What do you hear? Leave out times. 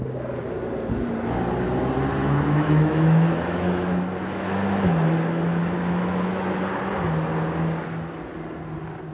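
Mercedes-AMG GT Black Series twin-turbo V8 with a flat-plane crankshaft, engine and exhaust, as the car drives past on a race track.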